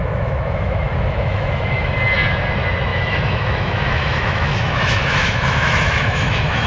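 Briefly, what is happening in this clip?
Airbus A321 jet engines at takeoff thrust during the takeoff roll and lift-off, a steady roar that grows louder as the aircraft passes.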